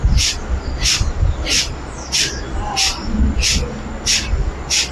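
Kapalabhati breathing: sharp, forceful exhalations through the nose, evenly paced at about three every two seconds, each a short hiss driven by a pump of the belly.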